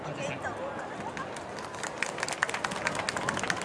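Audience applause that starts about two seconds in and thickens into a run of irregular claps, over voices in the crowd.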